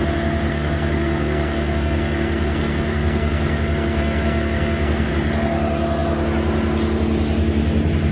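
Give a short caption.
A heavy machinery engine running steadily throughout.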